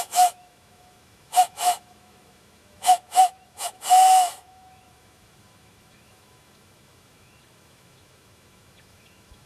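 Barred owl call blown through cupped hands: eight breathy hoots in two pairs and then a group of four, in the owl's "who cooks for you, who cooks for you-all" rhythm. The last note is drawn out and drops at its end. It is a call used to draw answers from owls and to make turkeys gobble.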